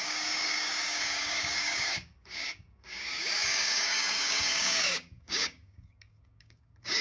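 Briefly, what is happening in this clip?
Makita cordless drill driving a bolt with a socket bit down through a rubber pad into the timber plate.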